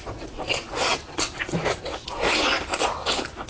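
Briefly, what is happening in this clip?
A man eating: biting into and chewing a mutton leg piece with rice, heard as a run of irregular mouth clicks and smacks.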